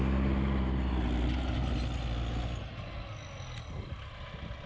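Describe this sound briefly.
Kubota L5018 tractor's diesel engine running under load while it drives a rear-mounted rotary tiller through dry soil. The engine is loud and steady.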